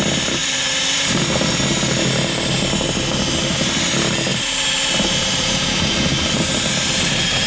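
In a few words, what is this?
cordless drill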